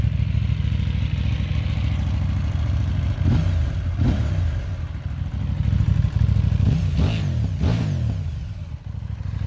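KTM 790 Duke's parallel-twin engine idling through an Akrapovic slip-on silencer, revved briefly a few times around the middle, its pitch rising and falling each time before settling back to idle.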